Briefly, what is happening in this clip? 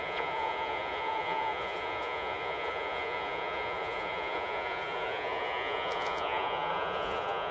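Panasonic RF-B300 shortwave receiver on the RWM Moscow time-signal frequency.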